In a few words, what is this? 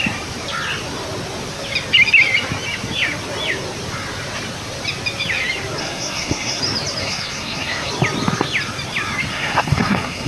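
bird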